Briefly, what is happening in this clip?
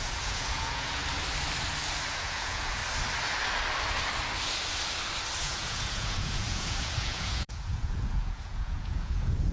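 Road traffic.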